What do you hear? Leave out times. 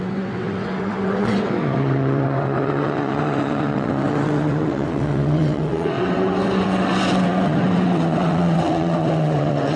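Turbocharged 1999 Mazda Miata four-cylinder engine of the Exocet Off-Road revving hard on a race track.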